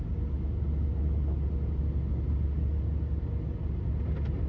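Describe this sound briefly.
Automatic car wash heard from inside the car's cabin: a loud, steady low rumble as the spinning brushes and spray work over the car.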